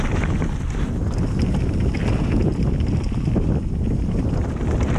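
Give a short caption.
Wind buffeting the microphone as a mountain bike rides fast down a rough dirt trail, with tyre rumble and short clicks and rattles from the bike over stones.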